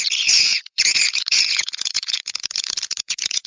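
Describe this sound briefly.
Swiftlet lure-call recording: a dense, unbroken stream of rapid, high twittering chirps from many swiftlets, the kind of call played from a swiftlet house to draw in passing birds.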